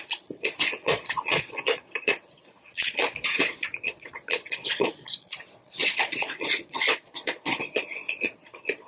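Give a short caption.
Close-miked chewing of chow mein noodles: quick runs of small clicks and smacks from the mouth, which pause briefly a couple of times.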